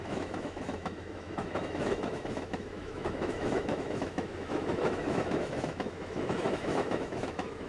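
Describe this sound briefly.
Amtrak passenger train approaching and passing. The diesel locomotives' engines rumble steadily as they near.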